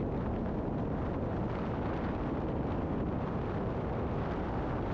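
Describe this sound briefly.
Steady road and wind noise from a vehicle driving along, an even rumble with no changes.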